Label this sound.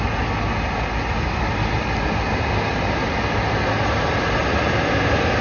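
tractor engine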